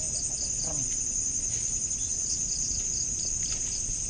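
Night insects calling: a steady high-pitched trill, with a second insect's chirp pulsing about four times a second.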